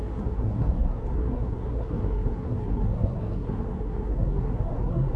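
Steady low rumble of a car's engine and tyres on the road, heard from inside the moving car's cabin, growing a little louder past the middle.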